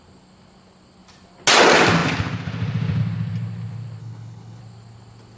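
A single shot from a Hatfield single-shot break-action 12-gauge shotgun firing a rifled slug, about one and a half seconds in: a sharp, loud report followed by a long, low rumbling echo off the covered firing line that fades away over about three seconds.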